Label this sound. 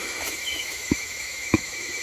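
crickets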